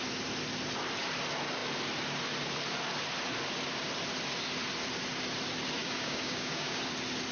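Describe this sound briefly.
YGX218 industrial drum wood chipper driven by its 110 kW electric motor, running continuously: a loud, even rush of noise with a steady hum underneath.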